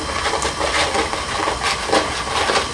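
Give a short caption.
A dog's mouth working at something on the carpet.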